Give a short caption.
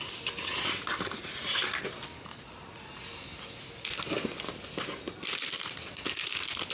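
Plastic snack and candy wrappers crinkling and rustling as they are handled and taken out of a nylon drawstring bag, in short irregular spells with pauses between.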